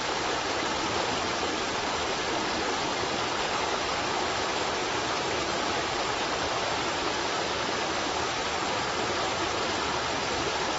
Soundscapes > Nature
Gulpha Campround Gorge Creek Closer
Nighttime ambiance recorded in the Gulpha Gorge Campground, Hot Springs National Park, AR, USA. Flowing Water can be heard. Close perspective. An Olympus LS-11 linear PCM recorder was used to record this 16-bit field audio recording.
babbling, brook, campground, creek, exterior, flowing, outdoors, stream, water